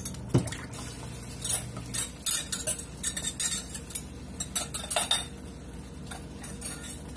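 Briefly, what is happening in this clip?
Wire whisk clinking and scraping against a glass measuring cup as the creamy soup mixture is poured out into a stainless steel pan.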